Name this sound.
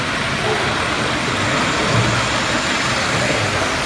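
model train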